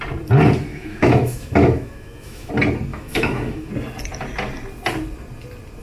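Wine fridge's wire bottle shelf being handled and slid, with knocks and rattles of the rack and bottles: three loud knocks about half a second in, then a run of lighter clatter.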